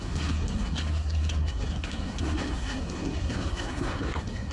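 Freight train tank cars rolling slowly backward on the rails with their brakes still applied: irregular metallic clicks and ticks from the wheels and trucks over a low rumble, with one sharper click about four seconds in.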